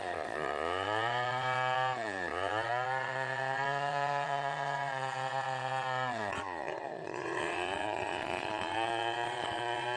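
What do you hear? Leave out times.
Two-stroke chainsaw ripping a sengon log lengthwise, the engine note rising and falling over and over as the throttle is worked and the chain bites into the wood.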